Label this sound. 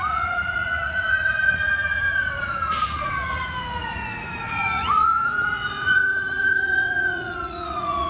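siren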